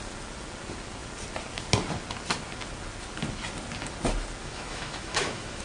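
Two small dogs scampering at play: scattered soft taps and scuffs of their paws, a few at a time, with no barking.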